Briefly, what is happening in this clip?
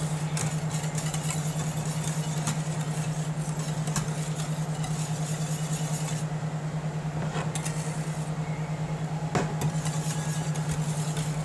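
Steady low hum with a fast regular pulse from an electric glass cooktop, under the soft scraping and tapping of a wire whisk stirring thick white sauce in a stainless steel saucepan.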